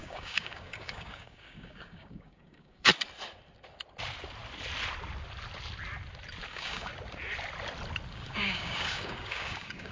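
A single shotgun shot about three seconds in, fired to finish a crippled duck on the water. It is followed by steady wind and water noise.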